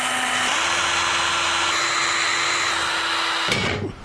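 Cordless drill running steadily as it bores a mounting hole into the hard case under the bracket plate. Its pitch steps up slightly under a second in, and it cuts off suddenly just before the end.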